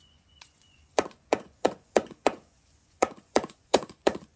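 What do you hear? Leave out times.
Claw hammer pounding a piece of sun-dried stingray on a wooden block.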